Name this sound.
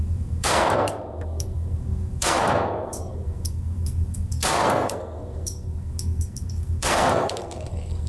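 pistol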